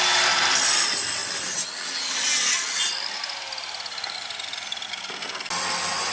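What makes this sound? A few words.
power tools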